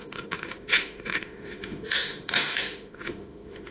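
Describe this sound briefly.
Hard plastic of a CGC graded-card slab being pried apart with a flathead screwdriver: a run of irregular sharp clicks and snaps.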